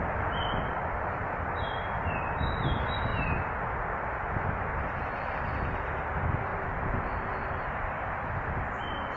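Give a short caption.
Songbirds chirping in a park: a run of short falling chirps, a lone chirp later.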